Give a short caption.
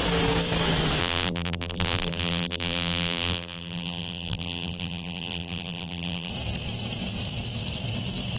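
Multi-engine modified pulling tractor at full throttle down the pulling track, loud enough that the recording distorts in stretches.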